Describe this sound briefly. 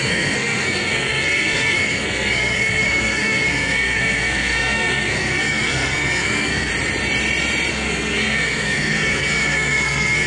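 Corded rotary polisher buffing a boat hull, its motor running with a steady whine.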